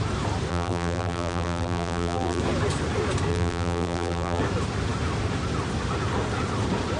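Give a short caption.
Steady rushing noise of a large building fire burning, with distant shouting voices.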